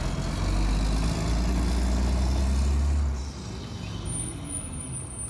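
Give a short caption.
Mack MR rear-loader garbage truck's diesel engine idling, with trash cans knocking against the hopper now and then.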